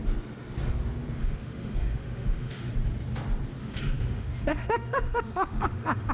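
A man laughing hard, a quick run of 'ha-ha-ha' beats starting about two thirds of the way in, over a steady low rumble.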